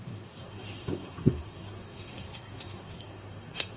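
Roasted beetroots being handled with a rubber-gloved hand in a plastic tub: two soft knocks, a few light ticks, and a sharper click near the end.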